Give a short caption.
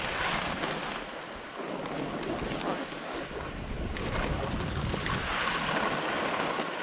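Wind buffeting the microphone of a camera moving quickly downhill on a ski run, mixed with the hiss of snow sliding underfoot.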